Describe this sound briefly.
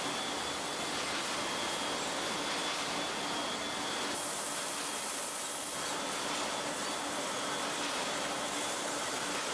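Factory conveyor and packaging machinery for chocolate bars running: a steady rushing drone with faint steady hum tones in it.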